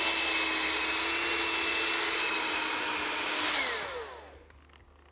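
Electric hand mixer with dough hooks kneading dough, its motor running with a steady whine. Nearly four seconds in it is switched off with a click and the motor's pitch falls as it spins down.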